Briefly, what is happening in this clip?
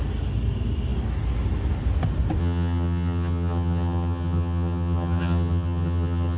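Steady low rumble of road and engine noise inside a moving Ford F-150 pickup's cab, with light rattling and a few clicks.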